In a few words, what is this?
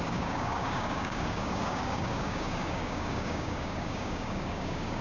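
wind and surf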